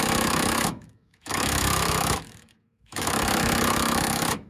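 Impact wrench hammering on a rusted cab-mount bolt in three bursts of about a second each, with short pauses between them; the bolt does not break loose.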